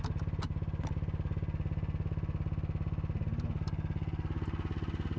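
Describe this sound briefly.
Motor Sich walk-behind tractor engine running steadily under way.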